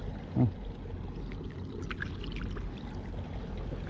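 Water trickling steadily. A brief low sound comes about half a second in, and a few faint clicks follow around two seconds in.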